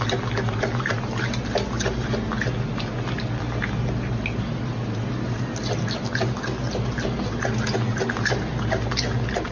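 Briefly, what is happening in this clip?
A raccoon chewing and biting pieces of juicy green fruit: faint, irregular small clicks and smacks throughout, over a steady low hum.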